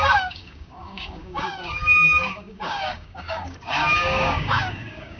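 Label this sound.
goose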